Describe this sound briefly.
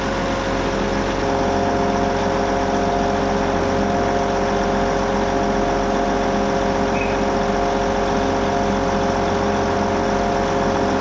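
Arriva Trains Wales diesel multiple unit rolling slowly past on the platform line with a heavy engine rumble.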